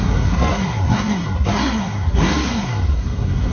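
Honda VFR800's V4 engine running briefly at a steady speed, then revved in three quick throttle blips, its pitch rising and falling each time, with a fourth rev building near the end. The uneven firing order of its cylinders gives it the VFR's distinctive sound.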